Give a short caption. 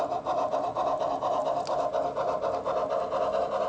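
Soundtraxx Tsunami sound decoder in a G-scale Bachmann Climax model locomotive, playing the rapid, even chuffing of a geared Climax steam engine through the model's speaker as it runs.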